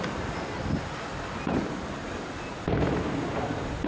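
Aerial firework shells bursting at a distance: four sharp bangs, one right at the start and the others about a second or so apart, each trailing off in a fading echo.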